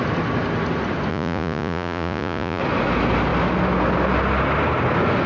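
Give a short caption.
Subway train running.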